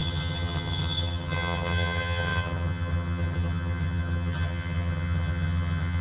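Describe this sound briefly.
Steady street traffic rumble.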